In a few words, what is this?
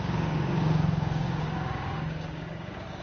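motorcycle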